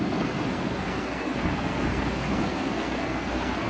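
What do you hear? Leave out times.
Tour boat's motor running steadily under way, with water rushing past the hull.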